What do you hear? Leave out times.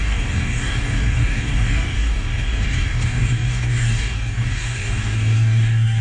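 Two-stroke snowmobile engine running under way on a trail, its pitch rising and falling a few times with the throttle, over a steady rushing noise.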